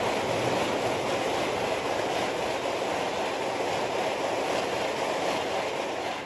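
Argo Wilis express passenger train's coaches rolling past at speed: a steady rumble and rush of wheels on the rails. It fades away near the end as the last coach goes by.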